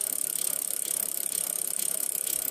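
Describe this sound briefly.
Steady noise of a bicycle in motion, with tyres rolling over the street and wind, picked up by a camera mounted on the bike, under a constant high hiss.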